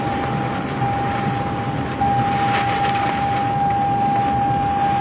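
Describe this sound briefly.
Steady rushing noise of tornado wind and rain heard from inside a vehicle, over a low hum.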